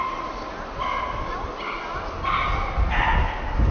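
A dog yipping, short high calls about once a second, among passers-by talking; a low rumble rises near the end.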